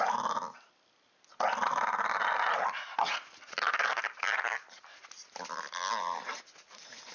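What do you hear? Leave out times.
Staffordshire Bull Terrier making drawn-out playful growls while having its belly scratched, a grumbling demand for more scratching. There are two long growls.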